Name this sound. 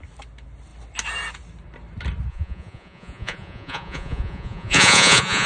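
impact wrench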